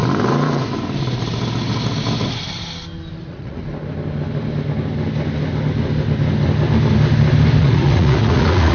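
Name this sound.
race car engine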